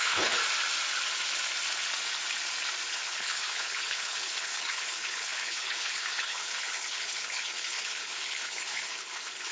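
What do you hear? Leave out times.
Whole seasoned fish sizzling as it fries in hot oil in a wok, the sizzle starting abruptly as the fish goes into the oil.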